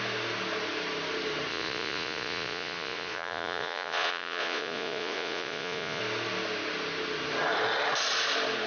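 Mercedes-Benz GLC 350e's 2.0-litre turbocharged four-cylinder idling at the exhaust on its stock ECU software, revved in two short blips, about three and a half seconds in and again about seven and a half seconds in.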